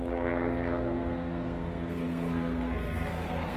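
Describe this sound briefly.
Helicopter flying overhead.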